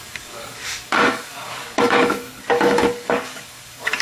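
6R80 transmission's 2-6 (C) clutch assembly knocking and clinking against the aluminium transmission case as it is fitted by hand: about four separate knocks, two of them ringing briefly like metal.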